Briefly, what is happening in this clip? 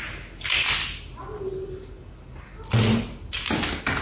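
Thin plastic yogurt bags crinkling in short bursts as they are handled and tied.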